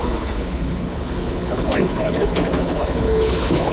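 Diesel engine of a ready-mix concrete truck running with a steady low rumble as the truck moves into position. Faint voices and a brief hiss are heard about three and a half seconds in.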